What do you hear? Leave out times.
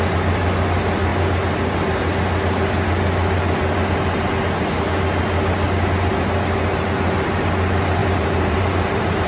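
Steady, loud, low mechanical drone with a constant higher hum running through it, unchanging throughout.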